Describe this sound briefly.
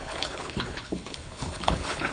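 A soft leather chisel roll pouch being unfolded and smoothed out by hand, with faint scattered rustles and light taps.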